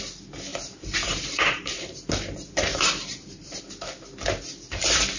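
Spatula stirring and scraping thick chocolate banana bread batter around a mixing bowl: soft, irregular scraping and squishing strokes.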